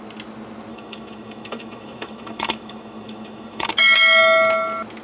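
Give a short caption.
Small clicks and taps of a precision screwdriver working the screw terminals of a plastic Wi-Fi relay module.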